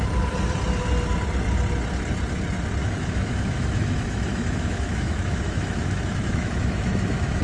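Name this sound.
engine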